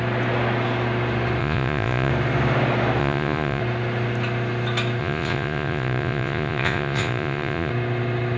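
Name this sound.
lathe chuck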